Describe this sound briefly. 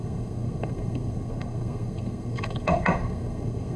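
Thick butternut squash soup being stirred in a pot as milk is mixed in, with soft wet squishing.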